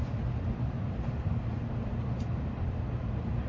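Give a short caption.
Steady low rumble of an N700 series Shinkansen carriage running, heard from inside the passenger cabin, with a few faint clicks.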